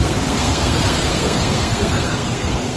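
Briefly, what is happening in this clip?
Ocean surf washing against a rocky shore: a steady rush of noise.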